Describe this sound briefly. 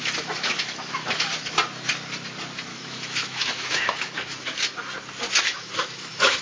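Flat metal shovel scraping and knocking on a concrete floor in many short, irregular strokes, scraping up dried chicken manure.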